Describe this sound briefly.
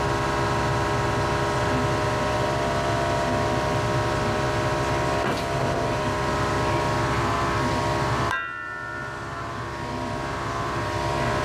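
Steady roar of a kitchen gas burner heating an iron frying pan.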